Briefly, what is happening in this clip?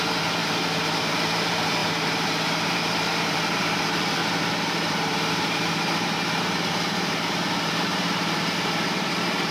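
Allis-Chalmers 8070 tractor's six-cylinder diesel engine running steadily under load while pulling a disc harrow through the millet, heard from inside the cab with a constant low drone.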